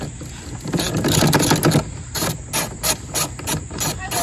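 Hand ratchet on a socket extension clicking as a bolt is turned: a quick run of clicks about a second in, then a steady rhythm of about four to five clicks a second.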